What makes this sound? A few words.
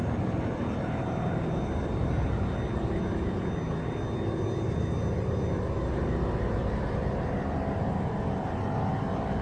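drone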